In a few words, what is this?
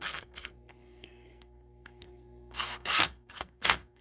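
power driver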